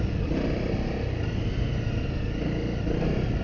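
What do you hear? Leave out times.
Honda CRF250 Rally motorcycle engine running under way on a sandy track.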